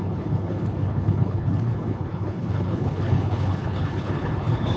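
Steady road and engine noise heard inside a car's cabin while cruising at motorway speed on a wet road, a continuous low rumble.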